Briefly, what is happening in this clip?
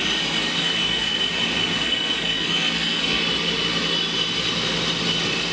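WPC sanding machine running steadily: a loud, even mechanical noise with a steady high whine over a low hum.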